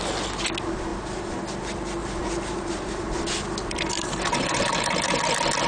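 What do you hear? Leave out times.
Hand-cranked Singer Model 99K sewing machine stitching.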